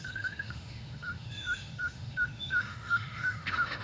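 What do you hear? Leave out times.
Wild turkey calling.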